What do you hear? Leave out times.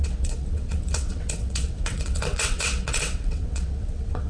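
Wood fire crackling in a home fireplace: irregular sharp pops and snaps, a few much louder than the rest, over a low steady rumble.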